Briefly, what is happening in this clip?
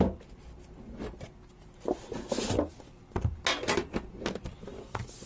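Plastic shrink wrap being torn and crinkled off a sealed trading-card hobby box, with the cardboard box being opened and handled. Several sharp knocks stand out among the crackling.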